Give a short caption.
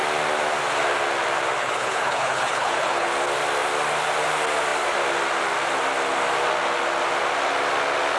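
Engine of a homemade parade-float vehicle running at low speed as it rolls past. Its pitch drifts slowly up and down over a steady background hiss.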